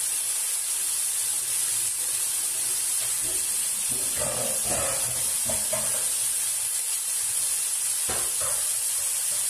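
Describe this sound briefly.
Pot of blue marlin pieces cooking in their own juices on a gas stove, giving a steady high hiss of sizzling and steaming. A few faint knocks come now and then.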